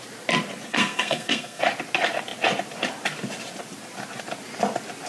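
Plastic bottle cap being screwed back onto a plastic water bottle: a run of irregular clicks and crackles from the cap and bottle, the loudest about half a second in.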